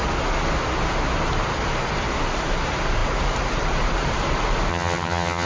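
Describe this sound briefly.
Heavy rain pouring down in a city street.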